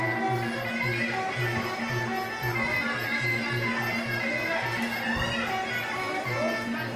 Muay Thai fighting part 2 in CM Boxing Stadium